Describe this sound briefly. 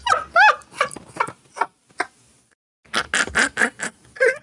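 A man laughing hard in short, high-pitched cackling bursts.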